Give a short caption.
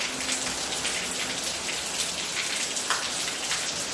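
Steady rain falling on hard surfaces, a dense, even patter of drops.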